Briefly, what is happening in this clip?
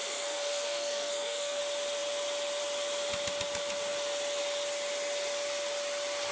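A faint hiss of compressed air from the opened valve.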